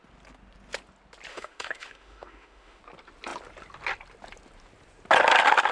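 Puddle water splashing and sloshing as a muddy toy tractor is swished in it to wash it clean: small splashes at first, then a louder splash lasting under a second about five seconds in.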